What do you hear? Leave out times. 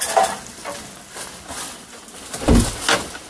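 A few scattered knocks and thumps.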